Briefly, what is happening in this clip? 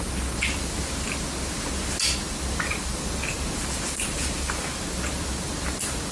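A person chewing and eating a soft donut: small wet mouth clicks and scattered sharp ticks.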